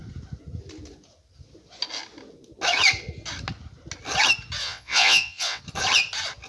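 Chainsaw chain file drawn across the cutters of a Stihl MS 500i's chain: five short scraping strokes, a little under a second apart, starting about two and a half seconds in.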